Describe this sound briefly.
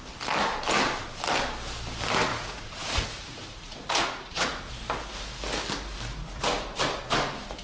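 Bubble wrap and plastic film being torn and pulled off by hand, crackling and rustling in quick irregular bursts.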